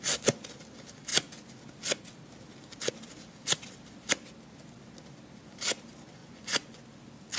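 Dry soft yellow kitchen sponge being ripped into small pieces by hand: short, crisp tearing sounds, about ten of them, roughly one a second or faster, with a longer pause about halfway through.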